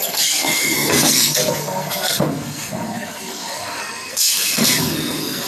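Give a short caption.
Toilet paper roll packing machine running with a steady hum.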